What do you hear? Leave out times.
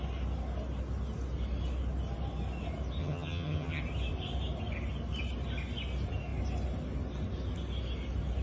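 Outdoor ambience: small birds chirping over a loud, steady low rumble.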